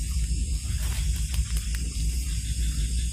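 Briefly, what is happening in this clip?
Steady high hiss of night insects over a low rumble.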